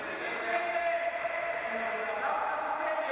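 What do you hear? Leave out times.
Indoor futsal game on a hard court: the ball thuds as it is kicked and bounces off the floor, while players shout and call to each other, all echoing in the large hall.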